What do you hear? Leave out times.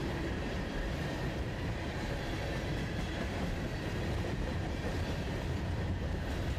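Freight train rolling past, a steady loud rumble of steel wheels on rail.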